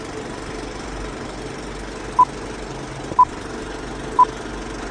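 Film projector running with a steady mechanical clatter. About halfway through, short beeps of one pitch join it at one a second, the beeps of a film countdown leader.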